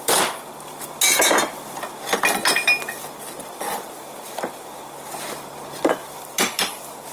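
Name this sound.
hammer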